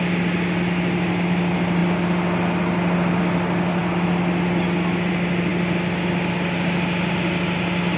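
Diesel generator set of an Indonesian KMP3 dining-power car running steadily with a low, even drone; it stops suddenly near the end.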